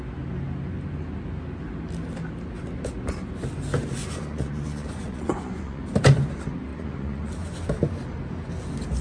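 Cardboard smoke-alarm box being handled and turned over in the hands, giving scattered light taps and clicks, the loudest about two-thirds of the way through. A room fan hums steadily underneath.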